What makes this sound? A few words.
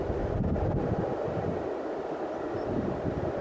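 train horn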